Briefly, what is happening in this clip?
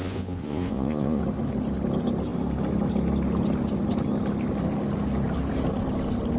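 Electric trolling motor running at a steady pitch, pushing the kayak along.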